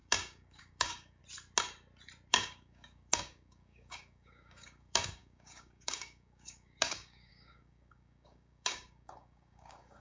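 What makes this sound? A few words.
CDs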